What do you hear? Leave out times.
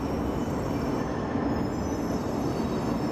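Shinkansen train pulling into an underground platform: a steady loud running rumble with a faint whine.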